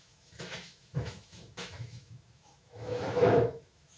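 A cupboard and glass jars being handled: a few light knocks and clunks, then a longer, louder clatter about three seconds in.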